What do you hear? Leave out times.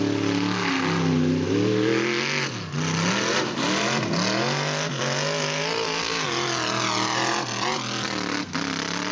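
Mega truck engines revving hard again and again, their pitch climbing and falling with each burst of throttle as the trucks power through deep mud.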